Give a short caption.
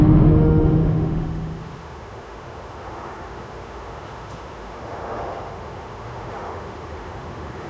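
Turbocharged 2.0-litre four-cylinder of an Audi A1 40 TFSI under full-throttle acceleration, heard from inside the cabin.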